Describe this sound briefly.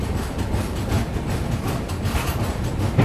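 Express passenger train running on the track, heard at an open coach door: a steady rumble of wheels on rail with a running clickety-clack of wheels crossing rail joints.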